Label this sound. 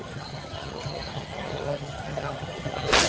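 whip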